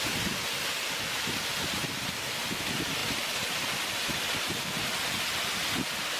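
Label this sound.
waterfall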